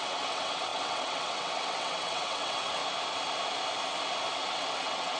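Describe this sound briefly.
Hot air gun blowing steadily, a constant rushing with a faint high whine on top, heating an AirPod's plastic shell to about 70 °C to soften the adhesive holding its battery.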